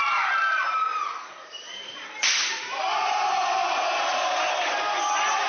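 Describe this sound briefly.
A crowd is shouting and whooping.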